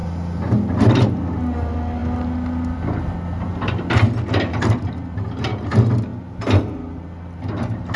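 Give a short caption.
Komatsu PC200-3 hydraulic excavator's diesel engine running steadily under load while the bucket digs out a tree stump, with repeated sharp knocks and cracks of the bucket striking soil and roots in clusters throughout.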